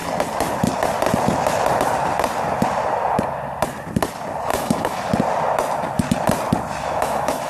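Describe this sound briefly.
Three 25-shot consumer firework repeater cakes firing together.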